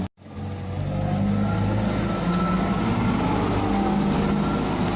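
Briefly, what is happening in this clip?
Liebherr L556 XPower wheel loader's diesel engine running as the machine drives, its revs rising and falling in the first part.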